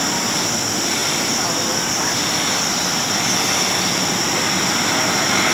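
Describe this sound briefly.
Steady high-pitched insect chorus, crickets trilling without pause, over a faint even background hiss.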